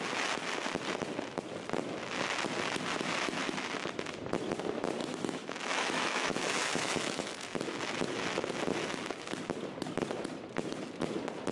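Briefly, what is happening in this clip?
Consumer firework cakes fused in a chain, firing without pause: rapid shots and pops throughout, with swells of crackle from the bursting stars.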